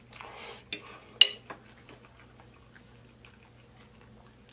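Close-up eating sounds of a mouthful of cheese-covered chili fries being chewed, with a few sharp clicks in the first second and a half, the loudest about one and a half seconds in. After that it goes mostly quiet.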